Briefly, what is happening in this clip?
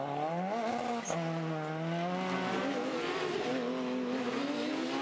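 Rally car engines at full throttle. First an Audi quattro's turbocharged inline five-cylinder pulls up through the revs and drops sharply at each gear change.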